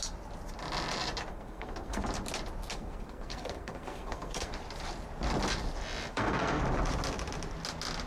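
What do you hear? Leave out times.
Scattered clicks and short scraping rustles from a hand punch worked into corrugated polycarbonate sheet.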